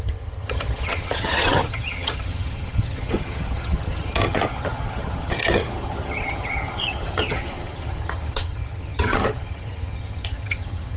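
Light kitchen handling: scattered clicks and knocks of bowls and utensils, with the crack of an egg shell being broken over a bowl near the end. Behind it, a steady high insect drone sets in about half a second in.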